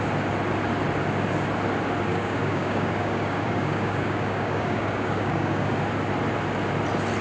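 Steady even hiss with a constant low hum underneath, like room or machine noise, with no distinct knocks or pours standing out.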